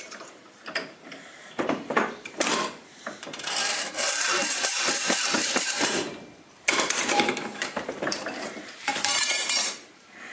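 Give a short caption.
Hand metalwork on a small piece of 1 mm copper sheet in a steel bench vise: sharp hammer taps and knocks.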